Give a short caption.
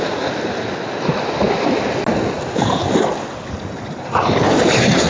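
Small waves washing up a sandy beach, with wind on the microphone.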